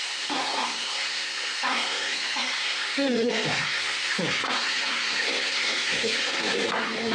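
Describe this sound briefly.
A steady hiss, like food frying.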